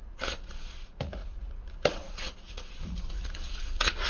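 Cardboard handling: a few light knocks and scrapes as a sealed trading-card case is opened. Near the end comes a longer hissing tear or scrape of cardboard as a box is drawn out of it.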